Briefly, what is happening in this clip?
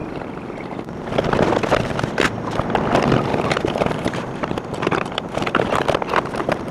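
Plastic dashboard trim being worked loose under a car's steering column: irregular clicks, knocks and rattles with rustling as the panels and clips are handled.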